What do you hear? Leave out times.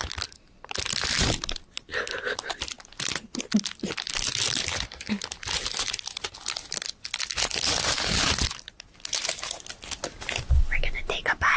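Crinkling and tearing of a food wrapper being handled and torn open, in irregular bursts of rustling.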